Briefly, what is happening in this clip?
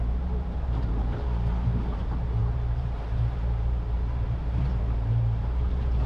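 A boat's 150 hp outboard motor running at a steady, even pitch with a low hum, under a steady hiss of wind and water.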